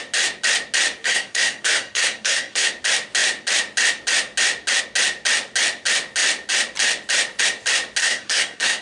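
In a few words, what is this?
metronome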